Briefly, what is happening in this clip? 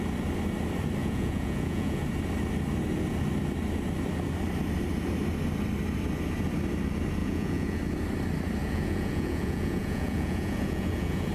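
The radial piston engines and propellers of a 1949 Lisunov Li-2 (Shvetsov ASh-62IR nine-cylinder radials) running steadily, heard from on board.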